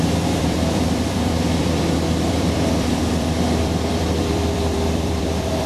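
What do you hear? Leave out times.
Light aircraft's engine and propeller droning steadily, heard from inside the cabin: a deep, even hum with a few steady tones above it.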